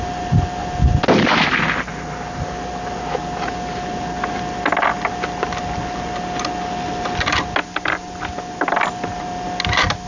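A single shot from an Armalite AR-30 bolt-action rifle in .300 Winchester Magnum, about a second in, with a short echoing tail. Over the following seconds come several groups of sharp metallic clicks as the bolt is worked.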